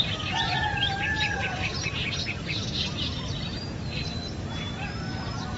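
Small birds chirping and whistling, with a distant rooster crowing about half a second in, over a steady low rumble of outdoor background noise.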